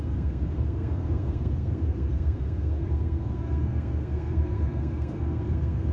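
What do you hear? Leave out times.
Mercedes-Benz coach heard from inside the passenger cabin: a steady low engine rumble, with faint thin whining tones that fade in and out.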